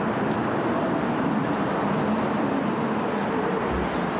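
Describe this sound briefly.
Steady city street noise, mostly road traffic.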